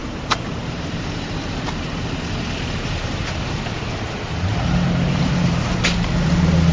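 A motor vehicle's engine close by: faint street noise at first, then a steady engine hum comes in about four seconds in and grows louder as the vehicle moves past.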